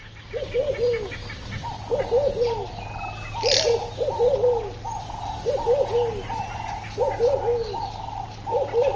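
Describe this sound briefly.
Wild birds calling.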